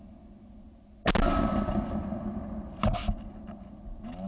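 Two shotgun shots about a second and three-quarters apart, the first the louder, each a sharp blast with a short fading ring after it.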